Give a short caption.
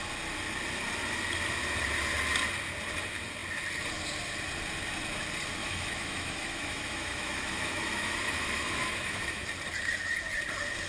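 Go-kart engine heard from on board, its pitch rising along the straights and dropping into the corners through a full lap.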